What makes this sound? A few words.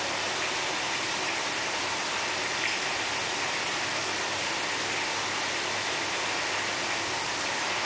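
rushing noise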